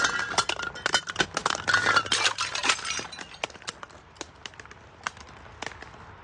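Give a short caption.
Glass bottles breaking. There are three bursts of shattering glass and clinking shards.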